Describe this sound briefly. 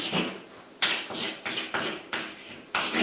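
Chalk writing on a blackboard.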